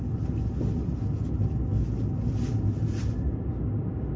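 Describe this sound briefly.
Inside a JR West Thunderbird limited express electric train pulling out of the station: a low running rumble that grows steadily louder as the train picks up speed, with occasional light clicks.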